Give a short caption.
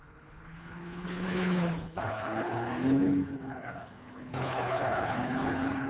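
Porsche 911 Carrera GTS flat-six engine accelerating hard, its revs climbing and dropping back through a series of upshifts, in several spliced clips.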